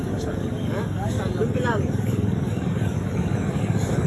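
Steady road-traffic noise, a low rumble of motorbike and car engines, with people's voices talking over it.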